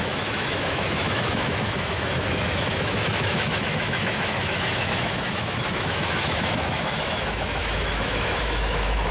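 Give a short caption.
Freight train of open-top hopper cars rolling past, the wheels clicking and rattling over the rails.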